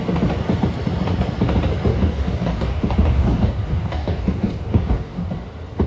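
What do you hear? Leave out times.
Marine Liner electric multiple-unit train passing, its wheels clicking over the rail joints.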